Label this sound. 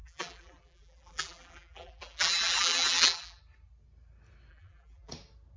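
cordless drill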